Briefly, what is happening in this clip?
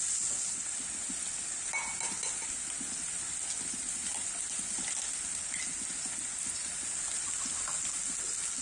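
Diced onion and pancetta frying in olive oil in a nonstick pan, stirred with a wooden spatula.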